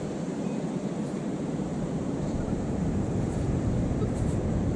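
Steady rush of ocean surf with wind noise on the microphone.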